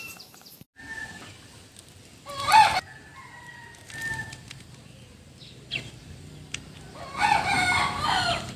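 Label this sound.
rooster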